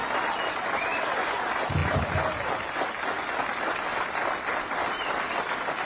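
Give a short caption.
A crowd applauding steadily, with a few cheers and shouts mixed in, after a speech.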